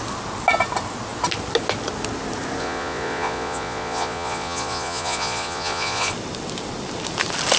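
A few sharp clinks as a mug is handled, then water poured from a plastic bottle into the mug for several seconds. Near the end, a short crinkle of a foil meal pouch being picked up.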